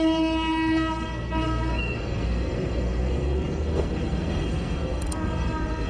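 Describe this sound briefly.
A passenger train crossing a road at a level crossing, rumbling past with two blasts of its horn.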